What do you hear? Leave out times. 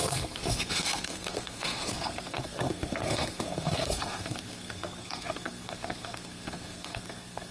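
Scattered clicks, taps and short rustles in irregular bursts with pauses between, over a faint steady hum.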